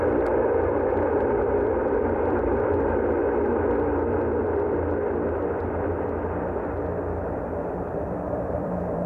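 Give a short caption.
Antonov An-12's four turboprop engines running loudly.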